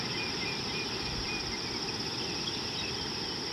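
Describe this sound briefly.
Steady, high-pitched insect chorus droning without a break.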